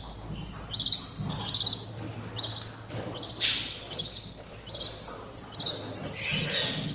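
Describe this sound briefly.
Budgies chirping.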